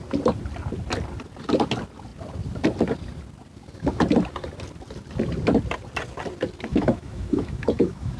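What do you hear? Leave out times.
Water slapping and splashing against a small boat's hull in uneven bursts, with scattered knocks, as a fishing net is hauled in by hand.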